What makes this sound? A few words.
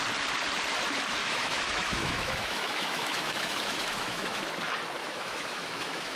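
stream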